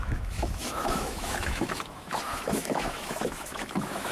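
Water splashing and slapping as a small boat is punted along with a bamboo pole: a series of short splashes from the pole and the water against the hull. There is a low wind rumble on the microphone over about the first two seconds.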